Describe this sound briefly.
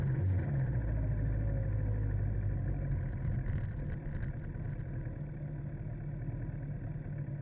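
Kawasaki ZX-10R inline-four sportbike engine under way with wind noise on the microphone, its pitch falling as the bike slows.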